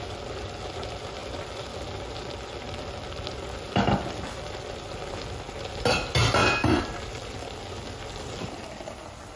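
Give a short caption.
Kitchen cookware clatter.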